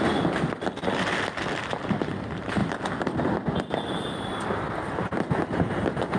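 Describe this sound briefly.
Dense Diwali fireworks: a constant run of firecracker and sky-shot aerial shell bangs and crackles.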